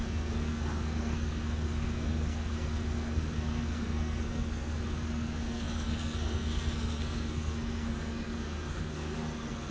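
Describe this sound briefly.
Steady low mechanical hum, like a motor-driven fan.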